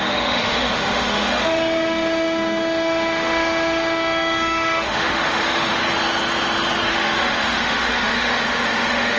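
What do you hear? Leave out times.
Table-mounted router running steadily at full speed, its whine rising to pitch just after start-up, as wooden uprights are fed past a quarter-inch round-over bit set low for a shallow round-over.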